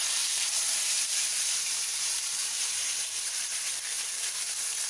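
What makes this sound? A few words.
frying fish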